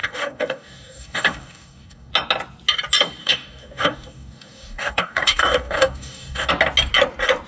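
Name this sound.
ratchet wrench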